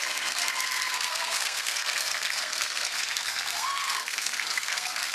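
A crowd applauding steadily, with a few voices rising over the clapping.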